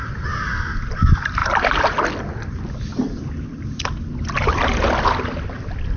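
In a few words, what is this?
crow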